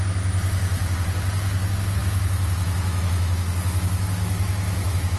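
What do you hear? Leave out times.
GM-engined CFR Class 65 'Jimmy' diesel-electric locomotive running with a steady low engine drone as it approaches hauling a passenger train.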